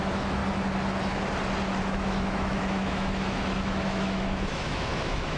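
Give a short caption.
A passing bulk carrier's engine gives a steady low drone over constant wind and water noise.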